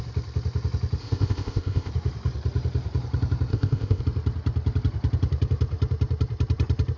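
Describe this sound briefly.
1985 Honda Big Red 250 three-wheeler's single-cylinder four-stroke engine idling through a homemade muffler: a steady, even chug of exhaust pulses with no revving.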